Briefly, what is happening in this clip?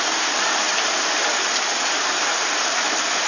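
A steady, even rushing noise, like running water, unchanging throughout, with no call or other distinct sound standing out.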